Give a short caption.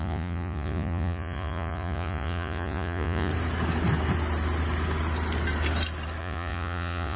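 Small crawler bulldozer's diesel engine running steadily under load as the machine pushes dirt, with a deep, continuous hum.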